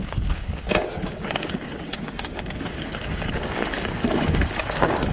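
Mountain bike rolling over loose rock and gravel: tyres crunching and the bike rattling, with many small irregular clicks and knocks, over a low rumble of wind on the microphone.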